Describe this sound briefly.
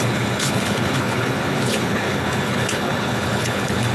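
Stiff chart paper handled and bent by hand: about nine short, sharp crinkles and taps at irregular moments over a faint steady hiss of room noise.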